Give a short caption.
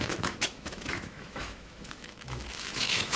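Clip-on lapel microphones being handled and pulled off clothing: irregular scratchy rustling and crackling, with a few sharper snaps where a mic is knocked.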